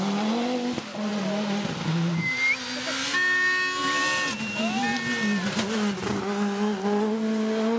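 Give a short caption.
Rally car engines revving hard past the listener, the pitch repeatedly climbing and dropping with gear changes and lifts off the throttle.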